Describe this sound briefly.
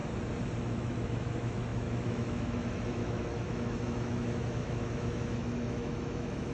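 Steady low drone of ship machinery with a constant hum, over the rush of propeller-churned water between two ships' hulls.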